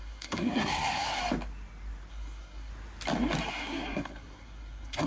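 Ferrex 40V cordless lawnmower's three-phase electric motor and blade run in short bursts: two of about a second each and a third starting near the end. Each is a whine that rises as the blade spins up and falls as it coasts down. The blade is spinning backwards, which the owner suspects is a factory error with two motor wires swapped.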